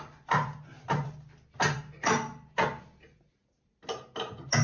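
Repeated sharp knocks on a wooden board, about two a second with a brief break about three seconds in, as a loose front board of a concrete bathroom vanity is struck from inside to knock it free; each knock rings briefly in the small room.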